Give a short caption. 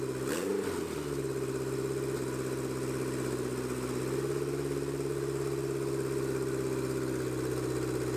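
Honda Civic's B16 four-cylinder engine, newly fitted with four small turbochargers, idling steadily.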